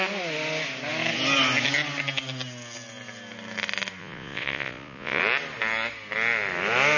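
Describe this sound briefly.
Yamaha RX-King two-stroke motorcycles ridden hard: the engine note climbs and falls as they rev through the gears and pass.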